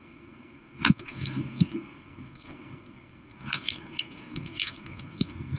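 Computer mouse clicks and keyboard typing. There is a single sharp click about half a second in and a few scattered clicks after it, then a quick run of key taps in the second half as a word is typed.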